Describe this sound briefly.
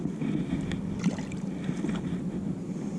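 Scattered small splashes and drips at the water's surface, a few short sharp ticks spread over a steady low hum.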